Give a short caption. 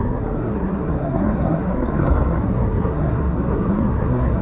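Heavy truck engine and road noise heard inside the cab while cruising: a steady drone.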